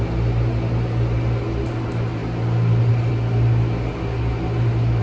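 A steady low hum with an even hiss over it, the drone of a running appliance in a small room.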